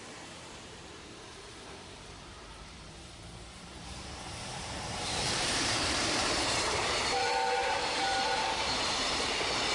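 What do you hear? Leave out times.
JR Freight EF210 electric locomotive and its twelve-car Koki 104 container train approaching and passing.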